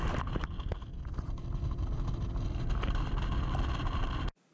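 Bass boat's outboard motor running at speed, a steady drone with a whine over it and heavy wind buffeting the microphone. It cuts off suddenly near the end.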